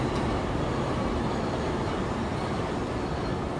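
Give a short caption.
R160 subway train pulling out along an elevated steel structure, its wheels rumbling and clattering on the rails with a brief squeal. The sound fades steadily as the train moves away.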